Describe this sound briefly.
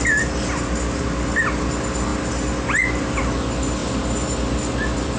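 Young Bugg puppies (Boston terrier–pug crosses) giving a few short, high squeaks and whimpers as they shift in their sleep.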